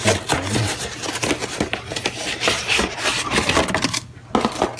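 Paperboard food packaging being pried and torn open by hand: crackling, tearing and rustling, with a few sharp snaps about four and a half seconds in.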